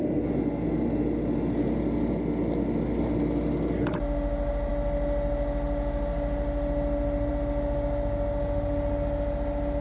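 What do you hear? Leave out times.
Car-hauler truck's engine running, with its hydraulics driving the tilted bed that lowers an SUV to the street: a loud, steady hum with a fixed whine.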